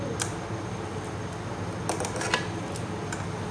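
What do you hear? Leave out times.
A metal ladle stirring a pot of hot broth in an aluminium pot.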